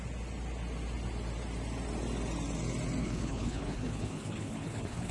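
Mercedes-Benz coach bus driving past close by: a deep diesel engine drone with road and wind noise, loudest about halfway through. The deepest part of the drone drops away near the end.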